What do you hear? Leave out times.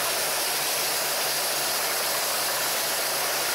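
Tractor engine running steadily as it pulls a ridging and plastic-mulch-laying implement, under a constant loud rushing noise from the working machinery, with a steady low hum throughout.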